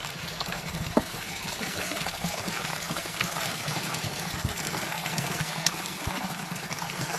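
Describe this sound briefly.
Spring water running out of a rock face and splashing, a steady trickle, with three sharp knocks spread through it.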